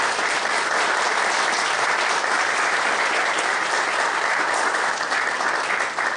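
Lecture-hall audience applauding: sustained clapping from many people, tailing off near the end.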